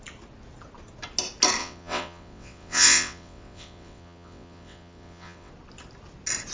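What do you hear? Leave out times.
Close-miked eating of chow mein noodles: chewing and mouth sounds in scattered short bursts, with occasional clicks of a fork against the food tray.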